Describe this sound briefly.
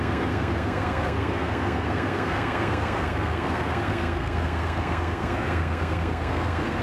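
Narrow-gauge diesel locomotive and train running steadily through a rock tunnel: a continuous low engine drone under a dense rumble of the moving train.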